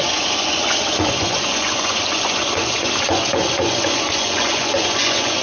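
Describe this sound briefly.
Tap water running into a plastic pitcher while a metal spoon stirs mashed roasted ripe plantain, with a few sharp knocks of the spoon against the pitcher.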